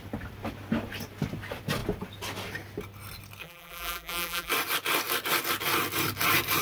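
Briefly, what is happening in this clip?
A wire brush scrubbing around the rim of an LED spotlight housing, cleaning corrosion off the seal seat so new sealant will grip.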